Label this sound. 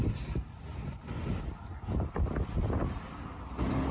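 truck engine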